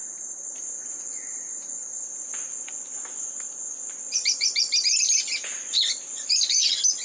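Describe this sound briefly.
A steady, high-pitched insect drone runs throughout.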